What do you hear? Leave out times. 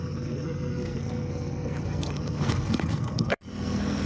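Road traffic running steadily.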